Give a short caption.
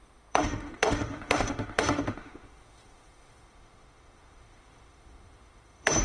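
Hammer striking a metal chisel set into a wooden log.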